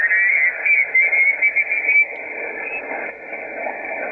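HF transceiver's speaker in lower sideband being tuned up the 40-metre band. An off-tune SSB voice comes through as high, chirping warble for about two seconds, then only the hiss of band noise remains.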